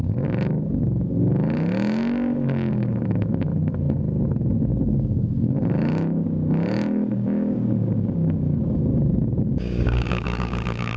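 Ford Mustang 5.0 V8 idling, recorded right at its exhaust tip and revved several times. There is a short blip about half a second in, a longer rev that rises and falls around one and a half seconds in, and two quick blips around five and a half and six and a half seconds in. Near the end a harsher, noisier sound takes over for a second or two.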